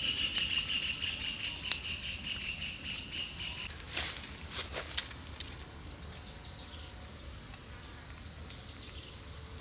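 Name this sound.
insects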